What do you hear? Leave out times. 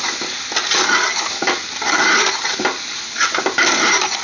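Spinach sizzling in hot oil with onions and garlic in a large aluminium pot. A metal spoon stirs and scrapes it around the pot in three noisy spells, and the steady sizzle carries on between them.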